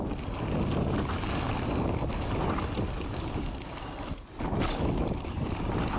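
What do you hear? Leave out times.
Mountain bike descending a dirt singletrack: wind rushing over the GoPro microphone, tyres rolling on dirt, and the bike rattling and knocking over bumps.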